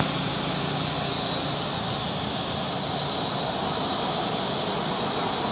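Steady outdoor insect chorus: an even, continuous hiss-like drone of crickets or cicadas.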